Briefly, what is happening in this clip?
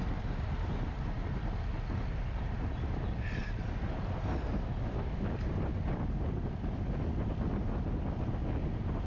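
Steady wind noise buffeting the microphone of a handlebar-mounted camera on a road bike moving at about 35 km/h, a loud, even rumble heaviest in the low end.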